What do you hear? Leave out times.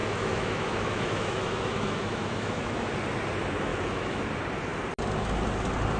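XGMA double drum asphalt roller's diesel engine running steadily with a low drone.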